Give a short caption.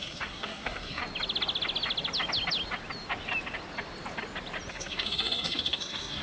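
Great crested grebe chicks piping.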